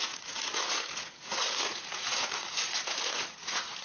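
Clear plastic wrapping film rustling and crinkling as hands pull it off two small packages: a dense run of irregular crackles with short lulls.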